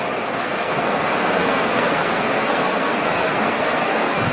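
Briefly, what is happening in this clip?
Steady rushing of running water.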